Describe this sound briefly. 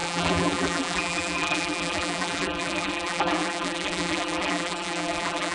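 Sawmill conveyor line running as it carries square-sawn hinoki (Japanese cypress) timbers: a loud, steady machine hum and whir with a dense hiss, broken by scattered knocks of timber on the conveyors and three short high tones.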